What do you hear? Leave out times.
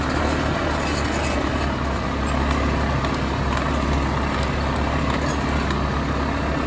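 Quad bike (ATV) engines running steadily as several ATVs ride along a dirt trail. A constant low engine hum sits under a steady wash of driving noise.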